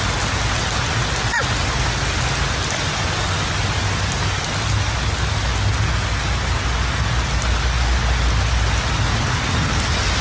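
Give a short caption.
Steady hiss of light rain with a low rumble underneath.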